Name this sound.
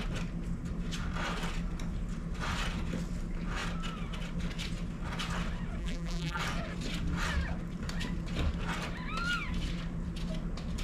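kitten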